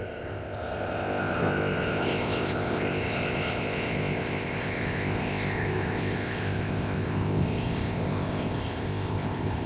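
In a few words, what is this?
engine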